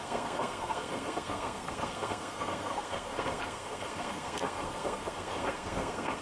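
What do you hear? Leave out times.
Hotpoint NSWM 843C washing machine drum turning during the final rinse: wet laundry and water tumbling with a rapid run of clicks and rattles and a few sharper knocks.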